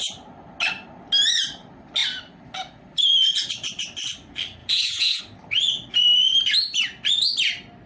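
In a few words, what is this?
parrot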